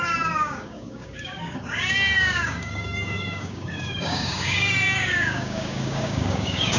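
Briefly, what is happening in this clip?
Kittens meowing.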